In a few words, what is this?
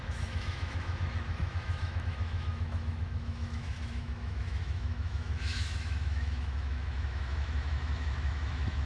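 diesel locomotive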